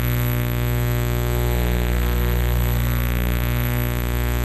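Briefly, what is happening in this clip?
Steady electrical hum and buzz with many overtones, the noise of an old game-film-to-DVD transfer that carries no game sound.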